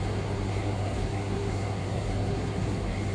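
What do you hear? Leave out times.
Indesit tumble dryer running with a steady low hum and even rumble, nice and quiet with no squeal, its drum's worn teardrop bearing newly replaced.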